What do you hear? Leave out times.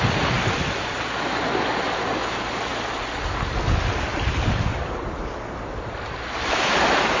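Ocean surf: waves breaking and washing in.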